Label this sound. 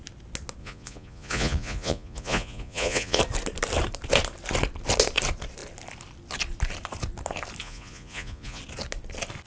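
slime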